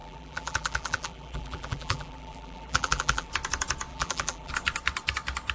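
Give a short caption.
Typing on a Monstargear Ninja 71K5 custom mechanical keyboard: fast runs of key clacks broken by short pauses.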